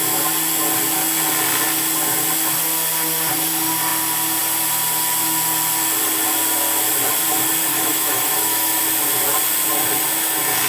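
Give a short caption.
6040 CNC router's spindle running steadily as an end mill cuts an aluminium prop adapter: a steady whine over a dense cutting noise.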